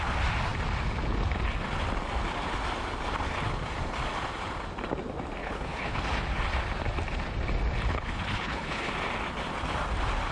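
Wind buffeting the microphone on a fast ski descent, with the hiss of skis sliding and scraping over the snow swelling and easing as they turn.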